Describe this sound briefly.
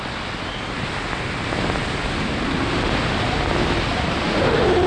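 Wind rushing over the camera microphone of a skydiver flying under an open parachute canopy.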